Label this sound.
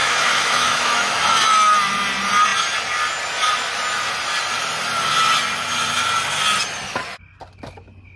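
circular saw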